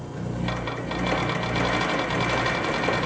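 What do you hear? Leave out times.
US Blind Stitch 118-1 industrial blind-stitch sewing machine sewing through folded denim, over a steady hum.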